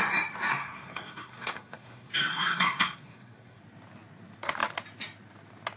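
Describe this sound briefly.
Newspaper and tissue bedding crinkling and rustling under moving African grey parrot chicks, with scattered light clicks and scratches.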